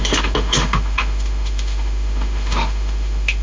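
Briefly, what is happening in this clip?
Rapid clicking, rattling and scraping of metal parts as a cassette deck's metal front panel is worked loose from the chassis.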